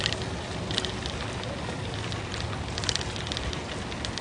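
Bicycle rolling along a dirt-and-gravel track: a steady tyre rumble with scattered short crackles of grit under the tyres, and wind on the microphone.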